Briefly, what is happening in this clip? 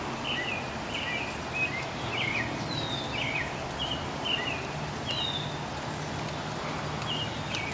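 A small songbird singing in short bouts of quick, high, chirpy notes, over a steady low background rumble.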